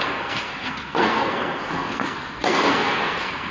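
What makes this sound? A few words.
tennis racket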